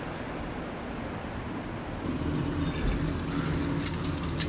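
Steady noise of heavy rain. About two seconds in it gives way to a steady kitchen hum, with a few sharp clicks as eggs are cracked into a frying pan.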